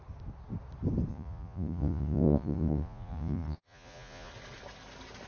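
Low, irregular rumbling and buffeting with a few louder swells, then, after a sudden cut, the steady even rush of a small river's water flowing in its brick-walled channel.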